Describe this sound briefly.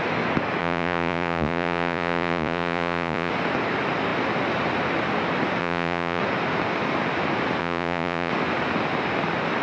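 Steady, even rushing noise inside a Cessna 152's cockpit in cruise flight.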